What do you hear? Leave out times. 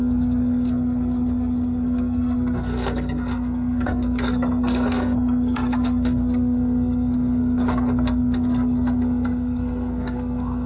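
A tow truck's engine running steadily with a constant hum, under repeated short metallic clinks and rattles.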